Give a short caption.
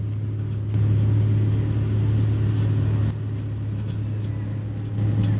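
John Deere 770B motor grader's diesel engine running steadily under load while the machine grades soil, a deep even drone. The level jumps abruptly up or down several times.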